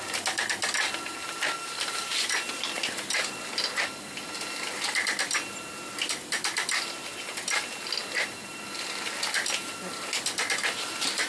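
Homemade Raspberry Pi robotic vacuum cleaner running its autonomous obstacle-sensing program: faint, irregular clicking, some in quick runs, with a faint motor whine that starts and stops a few times.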